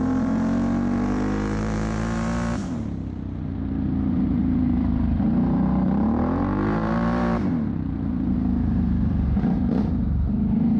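Can-Am Outlander XMR 1000 ATV's V-twin engine with a Big Gun exhaust, accelerating with its pitch climbing, then lifting off suddenly about two and a half seconds in. It climbs a second time, drops off again about seven and a half seconds in, and runs on at a steady throttle.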